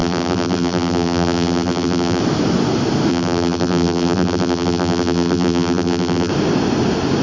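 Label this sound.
ocean waves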